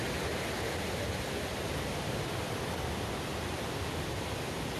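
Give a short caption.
A shallow stream rushing over rocks in a steady rush of water.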